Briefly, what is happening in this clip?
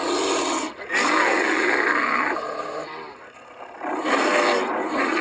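Asiatic black bear calling.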